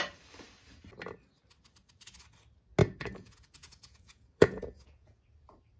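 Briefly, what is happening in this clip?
Potatoes and a kitchen knife knocking against a steel bowl as potatoes are peeled and sliced.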